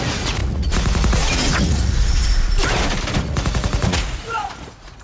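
Rapid bursts of automatic rifle fire, many shots close together, dying away about four seconds in.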